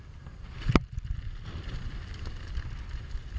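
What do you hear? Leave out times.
YT downhill mountain bike running fast down a rough dirt and rock trail: a constant low rumble of wind buffeting the camera microphone and tyres on dirt, broken all through by sharp knocks and rattles as the bike hits bumps and roots.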